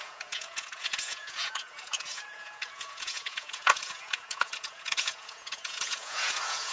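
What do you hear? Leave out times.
Cordless drill-drivers running in short spells as screws are backed out of a plastic bumper-cover grille frame, with many quick clicks and light rattles of screws and plastic.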